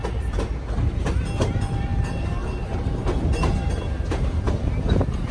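Cedar Point and Lake Erie Railroad steam train's passenger car rolling along the track: a steady low rumble of wheels on rail with irregular clanks and rattles.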